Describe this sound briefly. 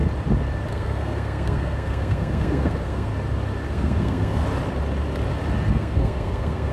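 Motor scooter engine running steadily as it rides along a paved street, its note shifting slightly up and down, with road and wind noise.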